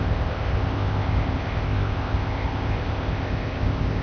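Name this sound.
machinery hum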